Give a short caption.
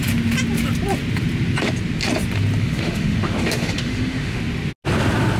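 Steady low outdoor rumble.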